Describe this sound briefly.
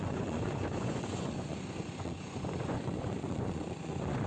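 Steady, loud rumble of a moving vehicle: engine and road noise with some wind on the microphone.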